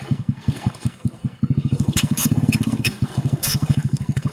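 A small engine chugging steadily, about ten even beats a second, with a few sharp water splashes in the middle.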